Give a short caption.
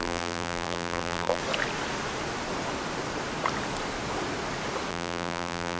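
Shallow stream flowing steadily.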